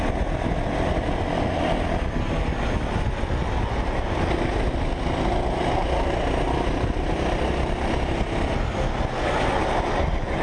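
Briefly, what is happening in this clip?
Racing kart engine heard from the driver's seat at racing speed, its pitch rising and falling repeatedly as the kart accelerates out of corners and lifts into them, over a constant low rumble of vibration and wind on the microphone.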